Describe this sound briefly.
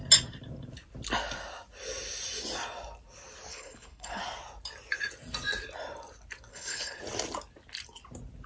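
Two people eating at a table: close chewing and slurping of noodle soup and momo dumplings, with irregular small clicks of spoons against bowls.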